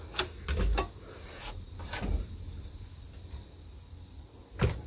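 A few short, light knocks and clicks from handling an RV refrigerator's door and its fittings while it stands open. The clearest come at the start, about a second in, and near the end.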